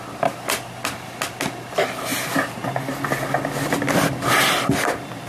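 Handling noise from a phone held in the hand: a string of sharp clicks, about six in the first two seconds, then soft rustling, with one louder click about five seconds in and a few more near the end.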